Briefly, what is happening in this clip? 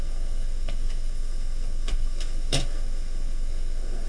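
A scattering of short, sharp plastic clicks and taps from a trading card and its clear plastic sleeve and holder being handled in gloved hands.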